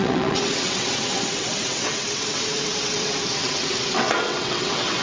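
Semi-automatic PET stretch blow moulding machine running: a loud hiss of compressed air starts suddenly about half a second in and lasts about three and a half seconds over a steady machine hum, followed by a few clicks near the end.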